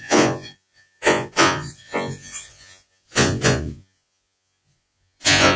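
A metal spoon clinking and scraping against a metal wok while stirring a thick mung-bean and sardine mix, in a string of separate sharp clinks. Near the end comes a closer clatter as the spoon is set down.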